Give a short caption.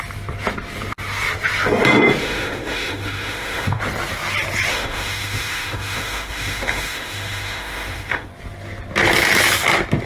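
Rubber-gloved hand rubbing an antibacterial wipe over a kitchen countertop and wall sockets.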